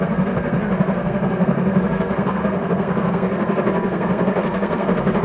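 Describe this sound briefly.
Distant steam locomotive working a train under steam, its exhaust beats merged into a steady rumble with no separate chuffs.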